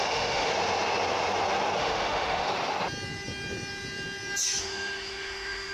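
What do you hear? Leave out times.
An electric locomotive and train passing close by.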